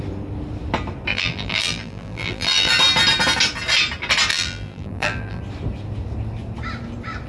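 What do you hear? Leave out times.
Steel frame of a 6-ton hydraulic shop press knocking and clanking as it is handled and tipped onto its side during assembly.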